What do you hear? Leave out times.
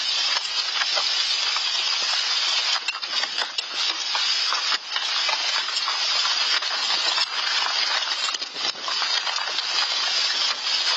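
Hailstones pelting down in a dense, unbroken clatter of countless small impacts, heard through an outdoor security camera's microphone.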